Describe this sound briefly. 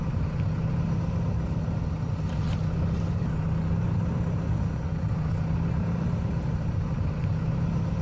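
JCB backhoe loader's diesel engine idling steadily while the machine stands still.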